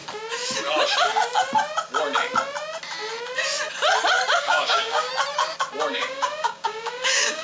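A security alarm sounding in repeated rising sweeps, with people snickering and laughing over it.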